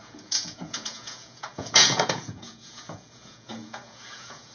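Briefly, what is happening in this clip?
Sheet-metal housing of a furnace squirrel-cage blower bumping and scraping against a plywood box as it is squeezed in: irregular knocks, thuds and rubbing.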